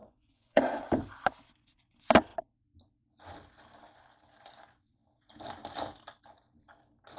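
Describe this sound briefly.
Handling noises on a countertop: a bowl of crackers and snacks being moved and set down, with scrapes, rustles and a few sharp knocks in irregular bursts.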